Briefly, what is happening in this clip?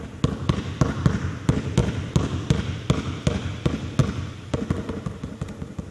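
A basketball dribbled low and fast on a hardwood court floor in a V pattern, switching hands, in a quick, even run of bounces.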